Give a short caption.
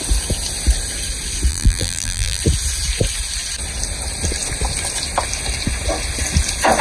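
Metal tongs clicking and scraping against a gas grill's grate as steaks are turned, over a faint steady hiss of the meat sizzling.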